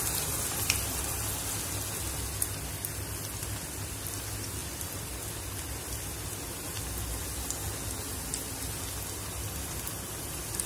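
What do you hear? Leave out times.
Ulundhu vada (black gram fritters) deep-frying in hot oil.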